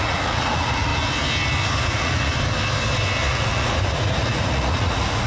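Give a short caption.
Airliner engines running loud and continuous.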